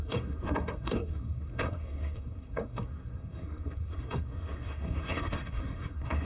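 Aluminium A/C refrigerant lines clicking and tapping against the plastic radiator support as they are worked through it by hand, with light rubbing. About eight sharp clicks come at uneven intervals, with a soft scraping rub a little past the middle.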